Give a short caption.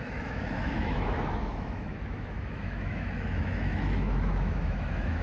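Cars passing on the road, their tyre and engine noise swelling and fading in turn.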